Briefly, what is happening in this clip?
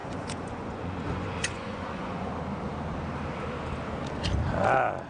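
A motor vehicle engine running nearby with a steady low hum, along with a few light clicks.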